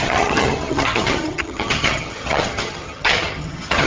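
Irregular footsteps and knocks of people climbing stairs.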